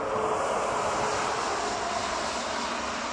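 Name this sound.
jet aircraft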